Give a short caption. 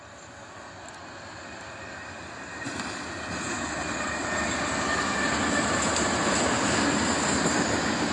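A double-stack intermodal freight train led by a BNSF ET44C4 and two C44-9W GE diesel locomotives approaches and passes.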